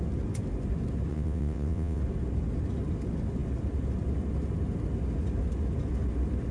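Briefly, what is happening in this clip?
Steady low rumble of an Airbus A319 airliner heard from inside the passenger cabin, unchanging throughout.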